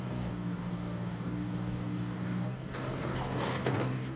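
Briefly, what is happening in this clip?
Diesel engines of Komatsu PC200 hydraulic excavators running steadily under digging load, with repeated sharp knocks and clanks from the buckets working earth and rock.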